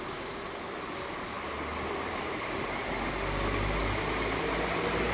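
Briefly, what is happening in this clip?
Diesel multiple unit of class 622 (Alstom Coradia LINT) pulling out of a platform.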